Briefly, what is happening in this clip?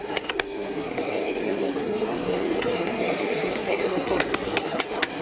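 Hammer breaker on a radio-controlled scale-model Volvo excavator chiselling into a model road surface.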